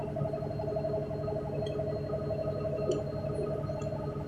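NefAZ 5299 city bus engine idling with a steady, even hum, heard from inside the cabin while the bus stands still, with a few faint ticks.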